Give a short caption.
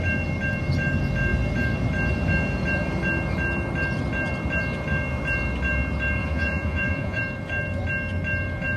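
Electric passenger train approaching from a distance: a low, steady rumble with a high-pitched tone over it.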